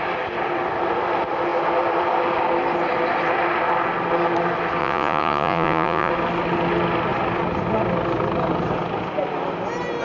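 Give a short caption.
Eurocopter X3 compound helicopter in flight: its main rotor and two side-mounted propellers make a loud, steady drone with whining tones that shift in pitch.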